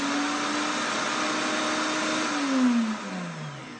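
Pampered Chef Deluxe Cooking Blender on pulse, blending heavy whipping cream and chocolate pudding mix into mousse: the motor runs at a steady pitch, then winds down, falling in pitch and fading over the last second or so.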